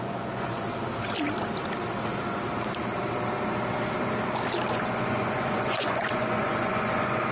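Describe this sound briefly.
Small pontoon boat moving on a lake: water lapping and splashing against the tubes and oars.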